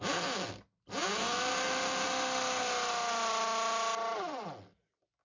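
Corded electric drill boring a concealed-hinge cup hole through a drilling jig into a board. The motor runs in a short burst, then runs again for about three and a half seconds with a steady whine. It winds down as the trigger is released, and starts up again at the very end.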